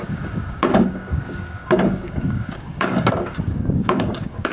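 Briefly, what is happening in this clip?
A long-handled hammer striking a timber block on top of a structural insulated panel, knocking the header panel down over the lintel.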